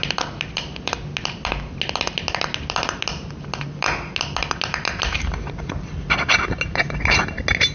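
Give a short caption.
Fingernails tapping, scratching and clicking on a small blue metal tin and its lid, close-miked, in quick clusters of sharp taps with short pauses between.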